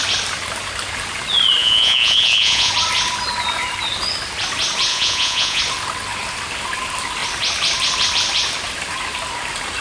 種瓜路, 桃米里 - Stream and Birds
Birds called, stream
Zoom H2n MS+XY
Nantou County, Taiwan